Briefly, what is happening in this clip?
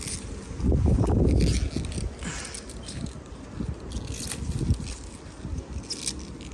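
Pea pods being picked by hand from the vines.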